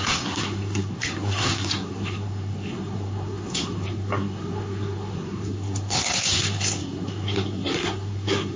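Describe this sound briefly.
Close-up chewing and mouth sounds of someone eating steamed fish by hand: many small wet clicks and light crunches, over a steady low hum.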